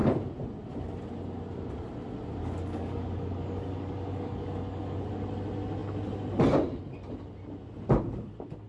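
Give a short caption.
Truck engine running as the truck pulls its flatbed trailer forward.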